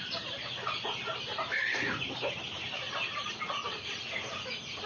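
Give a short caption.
A flock of native chickens clucking and calling without a break.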